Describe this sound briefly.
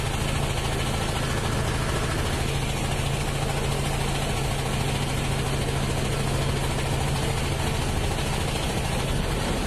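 A boat's engine running steadily under way, heard on board: a constant low drone with a broad, even rushing noise over it.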